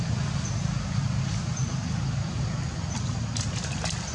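Steady low outdoor rumble, with a few sharp crackles about three and a half to four seconds in.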